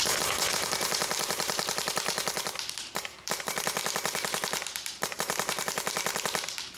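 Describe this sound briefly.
Vanguard Creed paintball marker firing fragile paintballs.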